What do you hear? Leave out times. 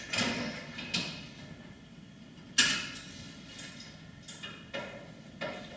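Irregular metal knocks, clicks and scrapes as parts are handled and fitted inside a bare aluminium Power Mac G4 case.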